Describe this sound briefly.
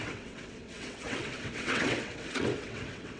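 Plastic packaging wrap crinkling and rustling in bursts as a package is unwrapped.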